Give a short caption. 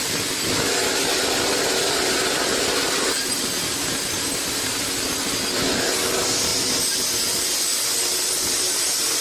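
A large vertical band saw rips lengthwise through a log: a steady, loud sawing noise of the blade in the wood over the running machine, shifting slightly in tone several times.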